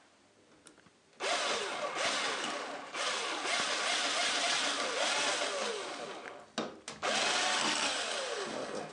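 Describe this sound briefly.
Cordless drill/driver driving wood screws into the boards in a series of bursts of motor whine, the pitch sagging as each screw bites into the wood.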